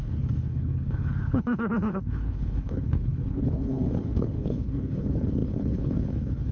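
Motorcycle engine, likely the Triumph Bonneville T120's 1200 cc parallel twin through an aftermarket British Customs Sleeper Pro exhaust, running steadily at riding speed with a dense low rumble. A brief wavering high-pitched sound cuts in about one and a half seconds in.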